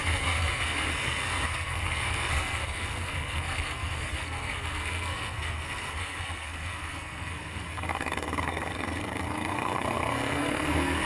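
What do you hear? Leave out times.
Wind rushing over the microphone of a motorcycle-mounted camera at highway speed, a heavy steady rumble with the motorcycle's engine running beneath it. The wind eases for a while.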